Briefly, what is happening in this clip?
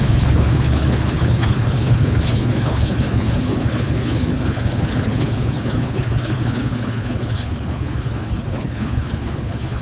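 Class 73 diesel locomotive under way hauling a train uphill, its engine working steadily, with wheel and rail noise and a few sharp clicks.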